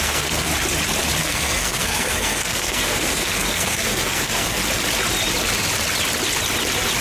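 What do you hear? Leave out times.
Water pouring from a small pipe outlet into a shallow pool and running over rocks, a steady splashing rush.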